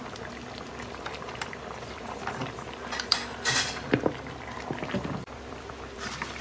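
Pork sinigang broth simmering and bubbling in a stainless steel wok full of vegetables, with scattered small clicks. About three and a half seconds in, a few louder knocks and a brief rustle.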